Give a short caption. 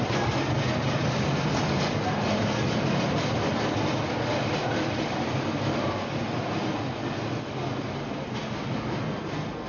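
A train running: a steady, loud rumble with faint regular clicking and a few short high squeaks.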